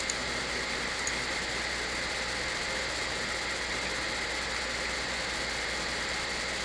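Steady background hiss, like an air conditioner or fan running, with a few faint clicks in the first second or so.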